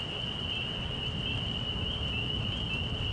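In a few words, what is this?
rain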